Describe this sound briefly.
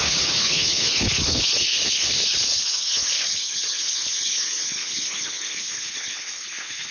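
Steam locomotive 3801, a streamlined NSW C38-class Pacific, hissing steam as it passes beneath.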